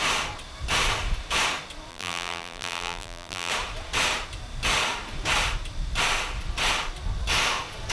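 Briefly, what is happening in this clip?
C12 steam locomotive standing with its steam-driven air pump working.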